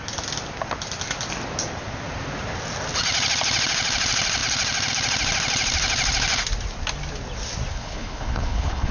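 Airsoft rifle firing one long full-auto burst of about three and a half seconds, starting about three seconds in, after a few scattered sharp clicks.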